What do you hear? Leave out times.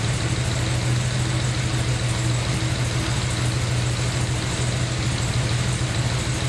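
Freshly rebuilt Jaguar 4.2-litre XK straight-six engine running steadily on a test stand, breathing through three twin-choke carburettors with open velocity stacks.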